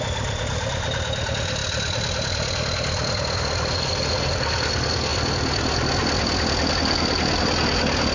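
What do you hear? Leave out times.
Diesel locomotive pulling a freight train, drawing near and passing close under power.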